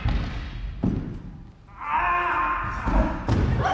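Thuds and knocks from a choreographed wooden-sword fight: bare feet stamping and landing on a wooden gym floor, ringing in the large hall. About two seconds in, a loud shout lasting about a second, a fighter's cry, followed by two more sharp thuds near the end.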